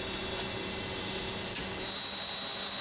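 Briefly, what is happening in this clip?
Steady hum of the C-5M Super Galaxy's flight deck equipment.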